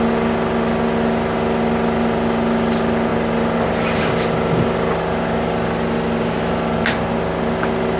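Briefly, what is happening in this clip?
Melag Vacuclav 31B autoclave running during its test cycle: a steady machine hum made of several steady tones.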